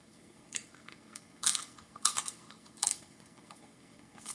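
Close-up eating sounds of snow crab legs: a handful of short, sharp crackles and wet smacks at intervals as the shell is handled and the meat is pulled out and chewed.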